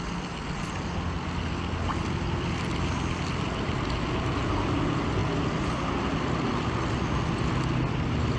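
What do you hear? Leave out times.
Steady drone of a distant engine.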